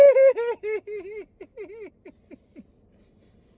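A man laughing hard in a high pitch: a run of short "ha" pulses, about four a second, that slow and fade out about two and a half seconds in.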